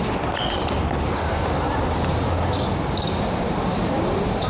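Outdoor background noise: a steady low rumble, a few faint knocks in the first second or so, and short high chirping trills about three seconds in and again near the end.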